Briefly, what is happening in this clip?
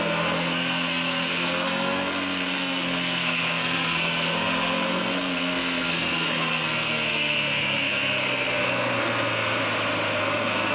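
Motorcycle engine heard from on the bike, its revs rising and falling again and again as it accelerates out of bends and eases off into them, over a steady rush of wind and road noise.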